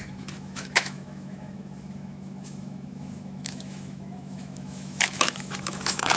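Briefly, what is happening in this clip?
Stationery packaging handled on a tabletop.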